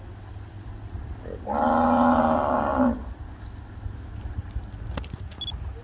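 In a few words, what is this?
cow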